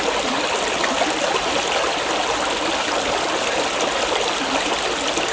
Annapolis, Subd. A, NS, Canada - Running stream swirling through a carpet of red autumn leaves